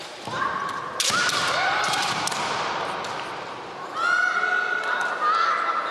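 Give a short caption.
Women kendo fighters giving long, high-pitched kiai shouts, with sharp cracks of bamboo shinai and a stamp on the wooden floor as they strike.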